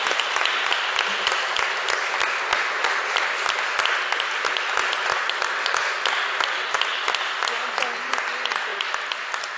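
Room full of people applauding: steady clapping with many sharp single claps standing out, thinning out and fading near the end.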